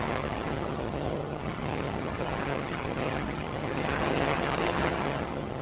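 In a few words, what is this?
ocean waves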